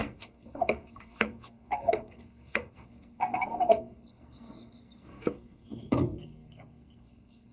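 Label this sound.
pump sprayer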